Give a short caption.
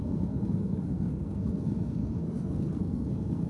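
Jet airliner cabin noise during the climb after takeoff: a steady low rumble of engines and airflow heard from inside the cabin.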